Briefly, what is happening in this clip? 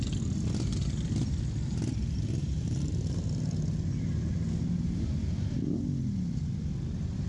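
A large group of motorcycles, cruisers and sport bikes, rumbling steadily past at low speed, with single engines revving up and dropping back several times.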